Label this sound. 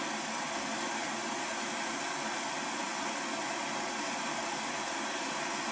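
bench grinder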